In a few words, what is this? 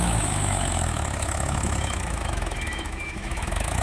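tractor engine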